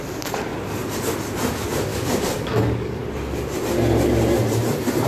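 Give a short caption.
Cardboard scraping and rubbing, with scattered sharp scrapes, as a large refrigerator carton is cut and pulled open by hand.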